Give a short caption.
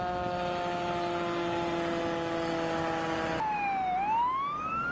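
Fire truck sirens. First comes one long siren tone that slides slowly down in pitch.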